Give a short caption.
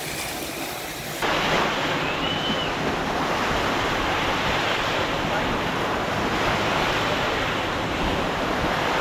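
Steady rushing noise of wind on the microphone and moving water.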